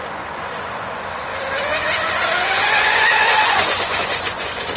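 Sigma Evo radio-controlled speedboat's motor whining at speed. It rises in pitch and loudness as the boat approaches, then drops sharply in pitch as it passes close by, about three and a half seconds in.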